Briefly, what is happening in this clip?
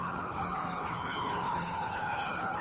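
Emergency-vehicle sirens wailing, more than one at once: the loudest sweeps slowly down in pitch.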